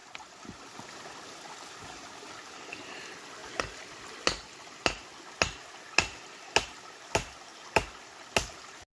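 Creek water running steadily, with a run of about eight sharp, evenly spaced taps, a little over half a second apart, in the second half.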